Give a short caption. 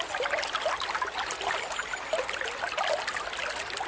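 Dental saliva ejector running, sucking up water and saliva: a steady, crackly slurp of air and liquid.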